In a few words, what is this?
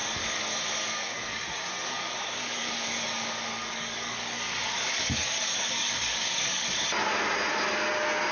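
carpet washer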